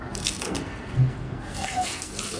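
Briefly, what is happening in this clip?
Two people biting into and chewing raw sugarcane close to the microphone: irregular crisp crunches and tearing of the fibrous stalk, coming in quick uneven bunches.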